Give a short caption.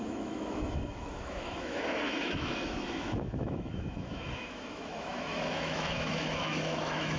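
Air Tractor AT-802A single-engine turboprop flying low overhead on its landing approach.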